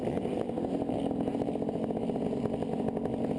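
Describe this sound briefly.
Yamaha motocross bike's engine running at low speed as it is ridden slowly, revs rising and falling with the throttle.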